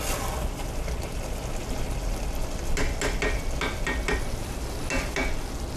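Wooden spoon stirring rice in liquid in a cast-iron pot over a low gas flame, with a quiet background sizzle. About halfway through comes a quick run of sharp knocks as the spoon hits the pot.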